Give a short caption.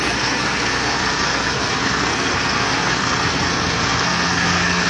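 Diesel semi truck idling steadily.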